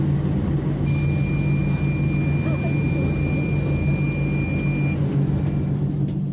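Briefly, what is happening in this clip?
Cabin of a KAMAZ-6282 electric bus standing at a stop: a steady low electric hum.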